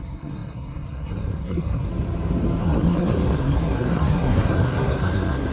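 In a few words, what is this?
diesel locomotive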